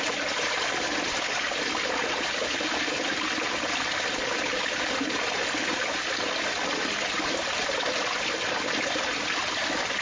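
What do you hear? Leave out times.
Steady sound of running water, a stream or trickle flowing without a break.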